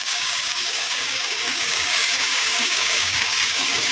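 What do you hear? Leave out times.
Diced vegetables sizzling in hot mustard oil in a steel kadhai, with the spoon now and then clicking and scraping against the pan.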